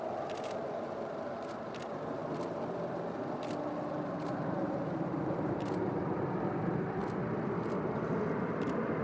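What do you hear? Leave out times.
Boeing 777-300's twin turbofan engines in reverse thrust during the landing roll.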